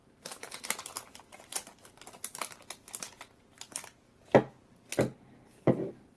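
Hard plastic toy goggles being handled. Their crinkly plastic film and frame rustle and click in a quick patter, then three separate sharp clicks follow near the end.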